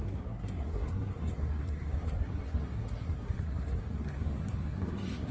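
Steady low rumble of cabin noise inside a Waymo electric robotaxi, with a few faint ticks.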